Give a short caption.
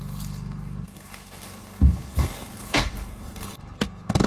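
A quick run of sharp knocks.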